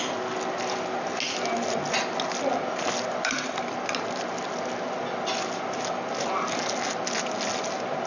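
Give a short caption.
A spoon stirring and mashing a thick mix of cooked rice and beans in a glass bowl, with irregular sharp clicks as the spoon knocks against the glass.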